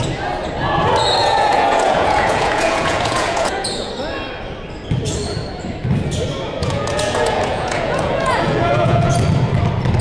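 Basketball game sounds in a gymnasium: many spectators' voices and shouts over a ball bouncing on the hardwood court. The voices swell about a second in and again near the end.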